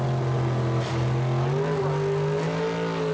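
Second-generation Chevrolet Camaro drag car doing a burnout: its engine is held at high revs while the rear tyres spin. The pitch climbs a little about halfway through, and the revs drop off suddenly near the end.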